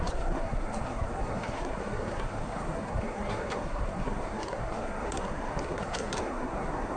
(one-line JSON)
{"title": "Partenen, Partenen, Österreich - Stausee kops", "date": "2019-06-03 11:22:00", "description": "Aussenaufnahme; Schritte durch Schneematsch; Rauschen des Stausees.", "latitude": "46.97", "longitude": "10.11", "altitude": "1813", "timezone": "Europe/Vienna"}